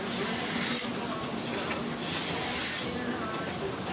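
Opinel No. 8 knife blade stroked along sandpaper on a wooden block in a light touch-up of the edge, one stroke about every two seconds. Each stroke is a faint hiss that grows and ends in a sharp scrape.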